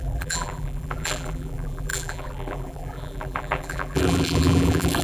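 A few light clinks of utensils against dishes, then a steady hiss with a low hum that starts abruptly about four seconds in.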